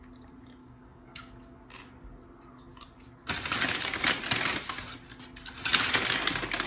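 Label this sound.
chips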